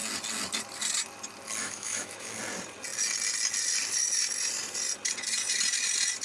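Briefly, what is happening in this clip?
Wood lathe spinning a wooden blank while a hand-held chisel cuts into it, a continuous rough scraping as shavings peel off.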